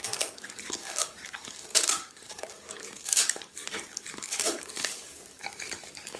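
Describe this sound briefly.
Pit bull chewing and gnawing a strip of raw meat held close to the microphone: irregular clicks of teeth and smacks of the jaws, with no steady rhythm.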